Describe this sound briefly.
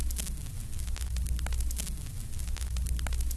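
Steady low electrical hum mixed with static hiss and irregular sharp crackles and clicks.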